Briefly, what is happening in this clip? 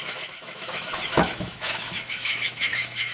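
A fork stirring beaten eggs in a hot nonstick pan in quick figure eights, its tines scraping and clicking rapidly and continuously against the pan bottom as the eggs set into small curds.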